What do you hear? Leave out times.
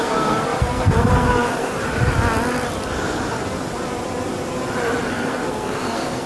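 Honeybees buzzing faintly around an opened nuc.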